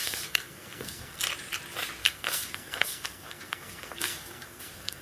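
Close-miked mouth sounds of a person chewing a mouthful of chicken curry and rice, in irregular clicks, the sharpest about two seconds in.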